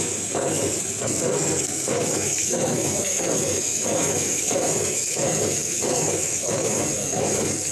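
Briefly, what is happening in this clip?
Gas-fired automatic wok-tossing stir-fry machine cooking fried rice: its mechanism rocks the wok back and forth in a steady, even rhythm, the rice rattling and sizzling with each toss, over a constant high hiss.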